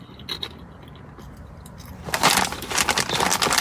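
A faint crunch of a tortilla chip being chewed, then from about two seconds in a snack chip bag crinkling loudly as it is handled.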